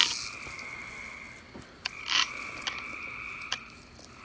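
A timber rattlesnake's rattle buzzing and then stopping abruptly about half a second in. Behind it, a steady high night chorus carries on, with a few faint clicks.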